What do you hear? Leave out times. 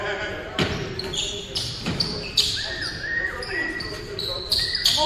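A basketball being dribbled on a hardwood gym floor, its bounces sounding as sharp repeated thuds. Short high squeaks come from players' sneakers, mixed with players' voices calling out.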